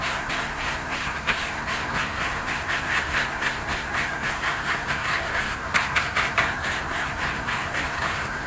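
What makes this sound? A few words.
paintbrush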